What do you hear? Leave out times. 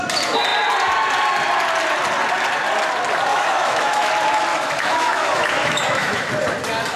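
Volleyball play on a hardwood gym court: the thuds of the ball being struck and bouncing, over players and spectators shouting and calling out, echoing around the gym.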